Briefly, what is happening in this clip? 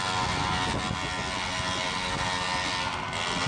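Two-stroke moped engines running hard at high revs, one of them a Yamaha Neos running without its exhaust pipe. The pitch shifts and sweeps as the throttle changes, most clearly a little past the two-thirds mark.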